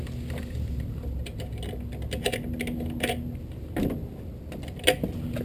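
A wooden gate's metal latch being worked by hand: a run of small clicks and rattles, with a duller knock about three and a half seconds in and a sharper click a second later.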